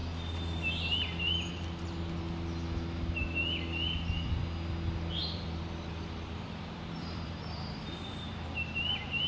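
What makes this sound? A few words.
bird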